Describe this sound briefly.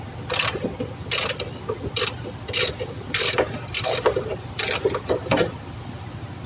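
Hand ratchet wrench worked back and forth on a bolt.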